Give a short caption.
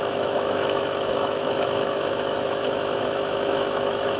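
Aquarium air pump running steadily with a hum, and air bubbling up through the tank water from the airline and sponge filter.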